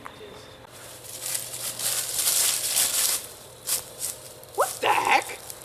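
Rustling and crashing noise through dry leaves and brush for a couple of seconds, with a sharp knock about three and a half seconds in, then a short rising vocal cry near the end.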